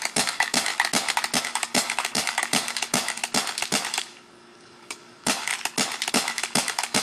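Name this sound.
paintball marker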